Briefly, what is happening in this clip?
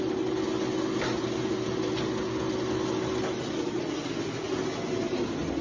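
Meat band saw running steadily as its blade cuts through a beef roast.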